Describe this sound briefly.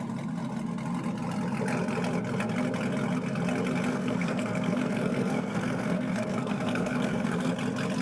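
Chevrolet Silverado's engine idling through a side-exit exhaust with a lopey idle, sounding almost as if it has a cam in it, just after the engine computer has been reset.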